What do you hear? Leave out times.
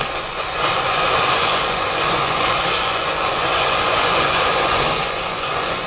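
A few low pops from a burning magnesium ribbon fuse.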